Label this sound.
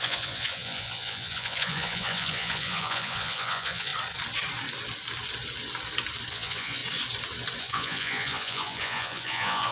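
hiss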